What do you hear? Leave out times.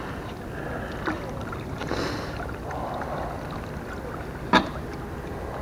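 Water sloshing and lapping as a muddy metal kettle-grill bowl is swished at the surface on a rope to rinse out the mud, with a few light knocks.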